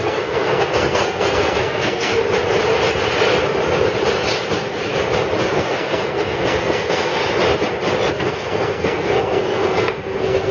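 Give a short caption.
Interior running noise of a Kawasaki R142A subway car travelling along the track: a steady rumble of wheels on rail, with clicks as the wheels pass over the joints.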